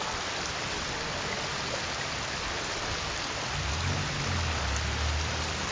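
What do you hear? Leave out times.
Rainwater running over a flooded street and along a curb, with rain falling.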